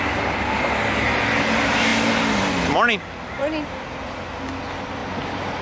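City street traffic: a car passes close, loud at first, its engine note falling as it goes by about two and a half seconds in. Then quieter steady street noise with a brief voice sound.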